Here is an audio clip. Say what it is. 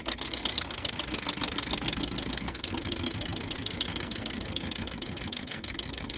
Sound effects > Objects / House appliances
TOYMech-Samsung Galaxy Smartphone, MCU Wind Up Toy Clacking Nicholas Judy TDC
A wind-up toy clacking.
clack, Phone-recording